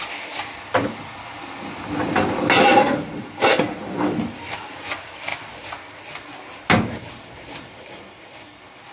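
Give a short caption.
Metal saucepan of cooked spaghetti shaken and tossed on a gas stove's grate, giving a few knocks and clatters.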